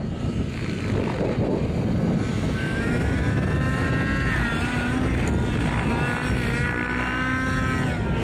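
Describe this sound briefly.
Radio-controlled model helicopter flying overhead: its motor and rotor blades run continuously, the pitch repeatedly rising and falling as it manoeuvres.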